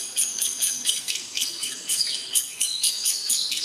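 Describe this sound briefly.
Birds calling in turn.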